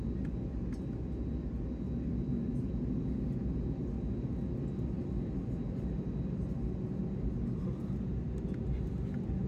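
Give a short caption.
Airliner's jet engines heard from inside the cabin: a steady low rumble.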